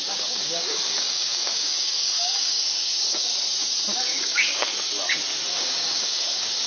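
Steady high-pitched hiss of insects in the trees, with a few faint short chirps about four seconds in.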